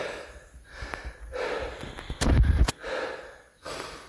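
A man breathing hard in short, heavy breaths, straining under a barbell of about 732 kg held across his shoulders. Near the middle come two sharp knocks about half a second apart, the loudest sounds.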